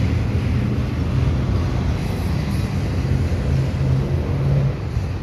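Double-stack container well cars of a freight train rolling past close by: a steady low rumble of steel wheels on the rails.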